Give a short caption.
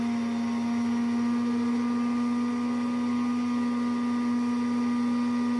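Electric countertop blender running steadily at a constant speed, blending a thick cake batter.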